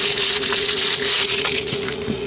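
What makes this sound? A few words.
plastic bag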